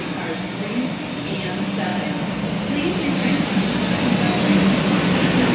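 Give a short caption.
A 500 series Hello Kitty Shinkansen running in alongside the platform.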